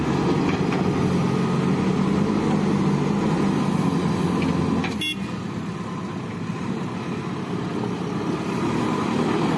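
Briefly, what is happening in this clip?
Diesel engine of a JCB backhoe loader running steadily under load while it digs and loads.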